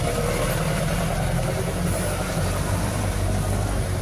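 Motorcycle engine running steadily at low speed, a constant low drone with road noise.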